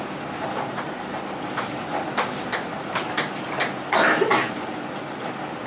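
Chalk writing on a chalkboard: a string of short taps and scratchy strokes as the letters are formed. About four seconds in there is a louder, half-second cough.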